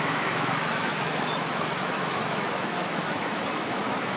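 Steady, even rushing noise with no distinct events or tones.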